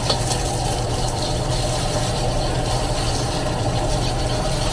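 Eggs sizzling in hot oil in a wok as a metal ladle stirs them, with a couple of sharp knocks of the ladle against the wok near the start, all over a steady low roar.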